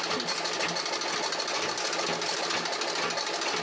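Antique Singer 27 treadle sewing machine stitching steadily, its needle and shuttle mechanism giving a fast, even clatter as it runs a test seam at a newly set stitch length.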